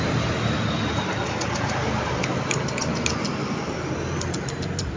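Steady background hum of traffic and street noise. From about one and a half seconds in, a scatter of short, high ticks sits on top of it.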